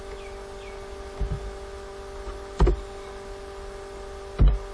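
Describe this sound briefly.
A steady hum made of several fixed pitches, broken by four low thumps or knocks.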